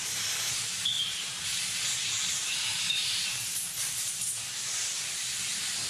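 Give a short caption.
Compressed-air blow gun hissing steadily as it blasts out the bolt holes, cracks and crevices of a bare engine block to clean and dry it, with short high whistles now and then as the air hits the holes and brief breaks when the trigger is let off.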